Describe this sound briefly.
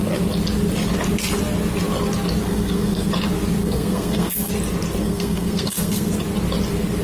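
A person eating ramen noodles with a fork from a glass bowl: slurping and chewing with scattered sharp clinks of the fork, over a steady low hum.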